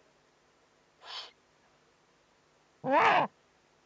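Eurasian eagle-owls at the nest: a short, fainter hiss about a second in, then a loud, harsh call with a wavering pitch about three seconds in.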